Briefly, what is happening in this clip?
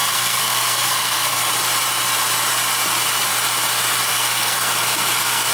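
Steady noise of running shop machinery, likely the sander.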